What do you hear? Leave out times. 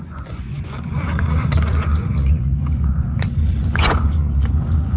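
Light scraping and handling noises with three sharp clicks.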